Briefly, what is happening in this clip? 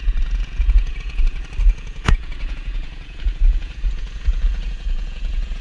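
Two-stroke gas stick edger idling with a throbbing, uneven beat.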